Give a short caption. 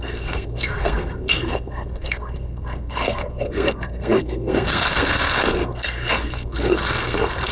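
Ice being crunched and chewed close to the microphone: irregular sharp cracks and crunches.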